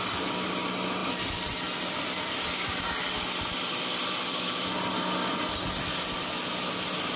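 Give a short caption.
Band sawmill blade cutting through a dry teak log: a loud, steady rasp of the blade over a constant motor hum.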